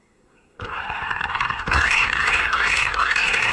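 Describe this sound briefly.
RC car's motor, heard from a camera mounted on the car, whining in repeated bursts of throttle. The pitch rises and falls within each burst, and short silences fall between bursts.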